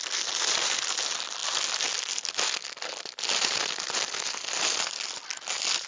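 Clear plastic packaging bag crinkling and crackling continuously as it is handled and pulled open, wrapped around a folded cloth.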